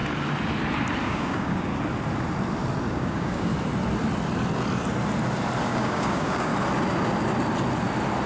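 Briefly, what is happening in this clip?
Busy highway traffic: a steady stream of motor scooters and cars passing at speed.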